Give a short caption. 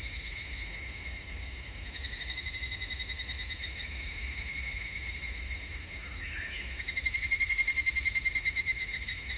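Several higurashi (evening cicadas, Tanna japonensis) calling in chorus.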